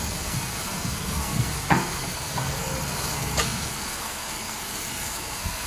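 Superior Sidetrac 700 touch-free car wash spraying water under high pressure against a car, a steady hiss, with two brief knocks about one and a half and three and a half seconds in.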